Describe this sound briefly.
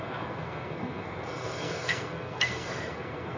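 Rubbing and scraping on a circuit board as it is handled and worked, in short repeated strokes, with a dozen or so sharp small clicks over a steady background hum.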